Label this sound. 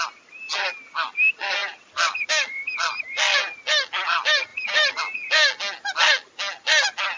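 goose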